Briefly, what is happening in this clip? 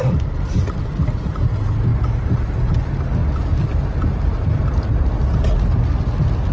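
Car driving on rain-soaked roads in heavy rain, heard from inside the cabin: a steady low rumble of engine and tyres on wet pavement, with rain on the windshield.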